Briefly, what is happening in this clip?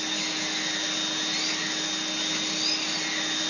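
Electrolux Z350E cylinder vacuum cleaner running steadily with a red turbo brush head on a metal tube, a high whine in it rising and falling several times.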